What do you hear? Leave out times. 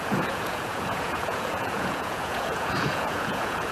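Steady outdoor rushing noise, with a few faint knocks and crunches of loose rock as a man shifts about and walks over rock fill.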